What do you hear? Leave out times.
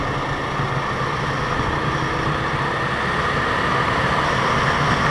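Go-kart engine running at high revs, its whine wavering slowly up and down in pitch.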